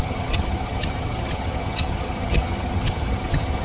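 A pencil being sharpened by hand in a small pencil sharpener: short, crisp scraping clicks, about two a second, the loudest ones in the second half.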